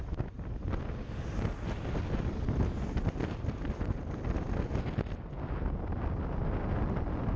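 Steady wind buffeting on the helmet-mounted camera's microphone while riding a motorcycle at road speed, with road and traffic noise underneath.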